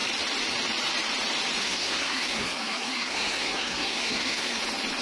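Masala fish curry sizzling steadily in the pan, a continuous even hiss.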